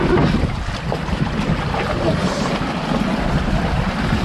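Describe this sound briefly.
Wind buffeting the microphone over the wash of the sea around a small boat: a steady, rushing noise.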